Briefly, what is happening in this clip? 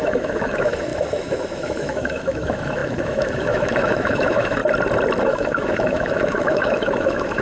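Underwater camera audio on a scuba dive: a steady, muffled rush of water noise, with the diver's exhaled regulator bubbles gurgling up now and then. The sound changes abruptly a few times.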